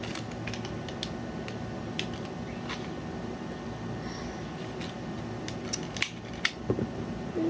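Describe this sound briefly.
Small objects and packaging being handled at a desk: scattered light clicks and taps over a steady room hum.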